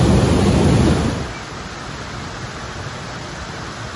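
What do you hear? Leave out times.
Steady rush of flowing stream water, with no rhythm or pitch.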